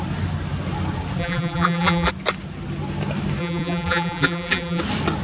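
A quick run of sharp clicks about halfway through, two of them loud and close together, then a few fainter ticks, over a steady low background hum.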